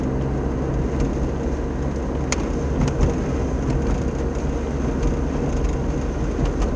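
Car driving on a wet road, heard from inside the cabin: a steady engine hum and tyre noise, with a couple of faint clicks around the middle.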